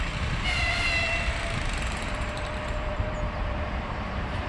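Electric locomotive horn sounds one short, pitched blast about half a second in, lasting about a second, over the steady rumble of the approaching passenger train.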